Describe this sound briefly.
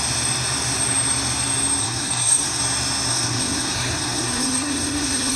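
Tupolev Tu-204 jet engine starting up.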